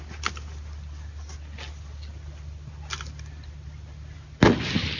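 One suppressed rifle shot near the end: a custom Tikka-action 6.5 Creedmoor rifle fired through a SilencerCo Harvester suppressor, a sharp crack with a short ringing tail. Before it, a steady low hum and a few faint clicks.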